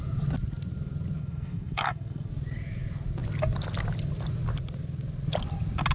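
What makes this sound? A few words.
shells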